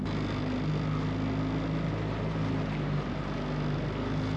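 Dinghy outboard motor running steadily under way, with water and wind rushing past the inflatable; the sound cuts off suddenly near the end.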